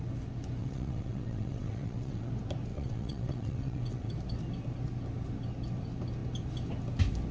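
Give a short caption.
A steady low hum runs throughout, with light clicks and taps of clear acrylic stamp blocks being handled and set down on a craft mat.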